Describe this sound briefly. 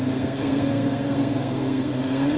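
Seat Ibiza engine running as the car drives.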